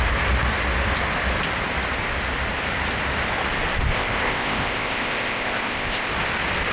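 Light rain falling: a steady, even hiss with scattered drops ticking. A low rumble fades out in the first second, and there is a soft thump about four seconds in.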